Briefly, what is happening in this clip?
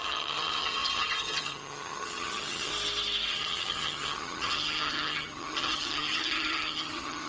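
Wood lathe running while a turning tool cuts into spinning cherry wood: a steady motor hum under a scraping hiss as the tool peels off shavings.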